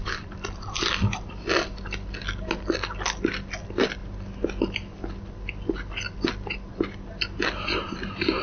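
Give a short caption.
Close-miked eating of crispy fried chicken: steady chewing with dense crackly crunches of the fried coating, and several louder stretches of crunching as fresh bites are taken.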